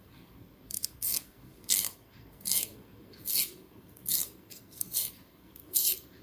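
Wooden pencil being sharpened in a small blue plastic Nataraj handheld sharpener: the blade shaves the wood in a short scraping stroke with each twist, about one a second, starting about half a second in.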